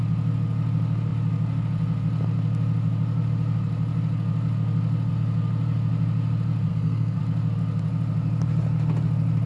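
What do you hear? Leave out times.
Lifted Jeep Cherokee XJ's engine running steadily as it crawls out of a snowy, icy hole.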